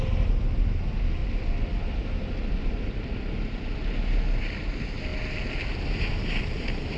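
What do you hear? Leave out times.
Car driving on city streets: steady road and tyre noise with engine rumble and some wind on the microphone.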